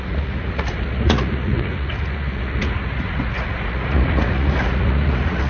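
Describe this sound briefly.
A steady low rumble runs under the scene, with a few brief sharp clicks or knocks scattered through it.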